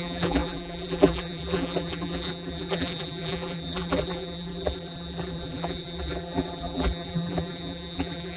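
Crickets and other night insects chirping: a steady high trill under a very high, rapid chirp that repeats about three to four times a second, with a few faint scattered clicks.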